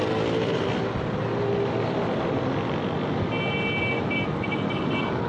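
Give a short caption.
Street traffic with small motorcycle engines running, as a Honda CD-70's single-cylinder four-stroke engine rides up close.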